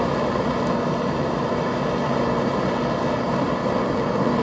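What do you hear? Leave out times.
Handheld gas torch burning with a steady hiss. Its flame is heating a rusted, seized body mount bolt and cage nut to free it.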